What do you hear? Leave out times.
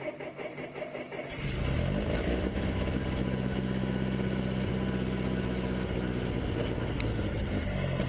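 Massey Ferguson 202 Workbull tractor engine being cranked and catching, running steadily.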